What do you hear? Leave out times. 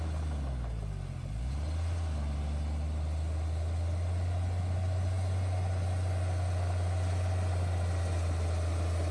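Komatsu D51P bulldozer's diesel engine running under load while pushing mud, a steady low drone.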